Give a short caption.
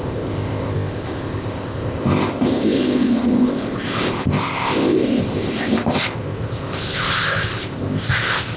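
Canister vacuum cleaner running, its nozzle worked over firewood logs to clean them.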